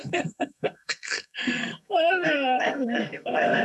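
A man laughing: a quick run of short bursts, then longer laughter with a wavering pitch.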